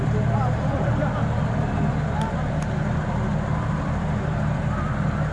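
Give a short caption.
Open-air cricket ground ambience: faint, distant voices of players calling across the field over a steady low hum.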